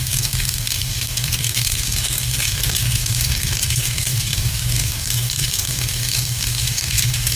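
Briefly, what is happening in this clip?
Wood fire crackling in a fireplace: a dense, irregular stream of small crackles and pops over a steady low hum.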